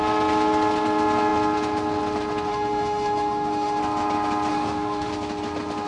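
A train running, with a multi-note horn sounding over the noise of the train. The horn holds as one long steady chord that slowly fades.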